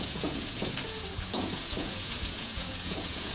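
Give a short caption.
Sliced garlic, shallots and chillies sizzling in hot oil in a metal wok, with a steady hiss, stirred by a spatula that scrapes and knocks against the pan now and then.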